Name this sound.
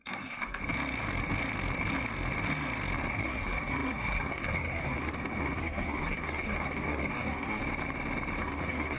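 ATV engine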